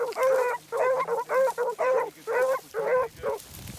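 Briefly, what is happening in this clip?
Beagle hounds barking on a rabbit track.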